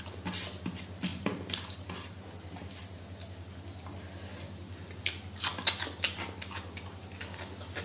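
Fingers scraping and gathering leftover rice across a plate while eating by hand, giving scattered small clicks and taps, a quick cluster of them a little past the middle. A steady low hum runs underneath.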